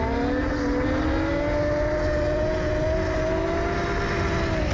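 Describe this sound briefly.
A 72-volt, 5000-watt electric pit bike's motor whining.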